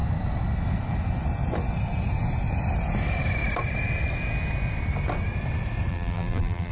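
Small electric radio-controlled coaxial helicopter in flight: a thin, high motor-and-rotor whine that drops a little in pitch past the middle, over a steady low rumble. Three sharp clicks come about one and a half, three and a half and five seconds in.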